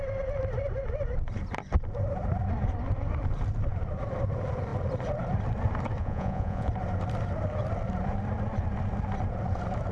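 Traxxas Slash VXL RC truck's brushless motor whining under throttle, picked up by a camera riding on the truck, over a steady rattle and rumble of the chassis and tyres on the ground. The whine wavers in pitch, drops out briefly with a sharp knock about two seconds in, then picks up again.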